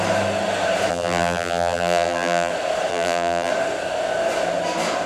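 Motor drive of a kinetic sculpture built from a washing machine, running steadily as it tilts and turns the machine body: a whirring drone with a low hum that comes and goes in the first two seconds, and faint clicks.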